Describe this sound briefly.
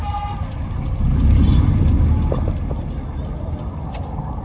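Inside a moving car's cabin.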